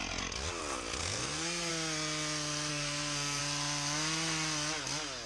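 Gasoline chainsaw revving up about a second in and running at full throttle as its bar cuts into the base of an ash trunk, then easing off near the end.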